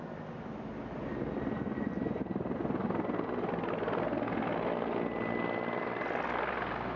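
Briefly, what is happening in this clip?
Mil Mi-24P attack helicopter in a low display flight: the heavy beat of its main rotor over the whine of its twin turboshaft engines.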